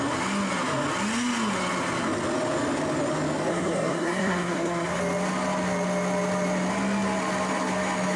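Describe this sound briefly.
Countertop blender running, puréeing a green liquid marinade of parsley and wine.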